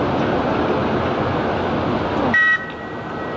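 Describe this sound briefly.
Railway locomotives running slowly through the station with a steady rumble.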